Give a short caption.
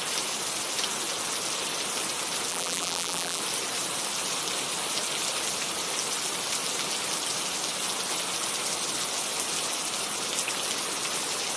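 Steady rain falling: an even hiss of many fine drops, with no thunder.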